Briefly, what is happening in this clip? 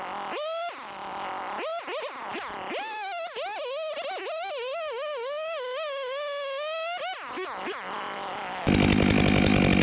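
Stihl MS 661 chainsaw, a big two-stroke felling saw, making the felling cut in a grand fir trunk that is hollow and punky inside.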